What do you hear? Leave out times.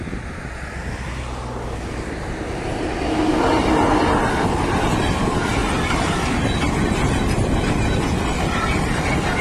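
Freight train of empty double-deck car-carrier wagons passing over a level crossing, wheels running on the rails.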